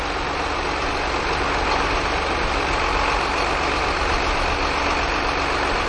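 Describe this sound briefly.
John Deere 8400 tractor's diesel engine running steadily, with a steady rushing noise over it, as the grain cart's auger unloads corn into a truck trailer.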